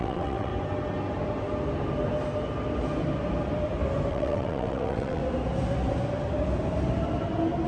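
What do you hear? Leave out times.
Madrid Metro electric train pulling along the platform, with a steady low rumble of wheels on rail under the whine of its traction motors.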